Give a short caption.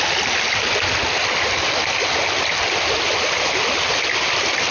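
Steady rushing of the Sankosh River flowing past a pebble bank, with a few faint small ticks.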